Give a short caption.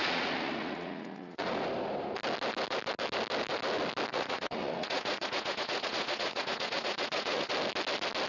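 Rapid strings of gunfire from AR-15-style guns in an indoor range, the shots coming in fast runs of many rounds. The runs are separated by a few pauses with only scattered single shots.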